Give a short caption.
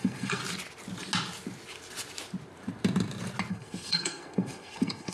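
Irregular metal clicks and knocks from a bench vise being cranked, its screw squeezing two sockets to press the old rubber bushing out of a sway bar end link.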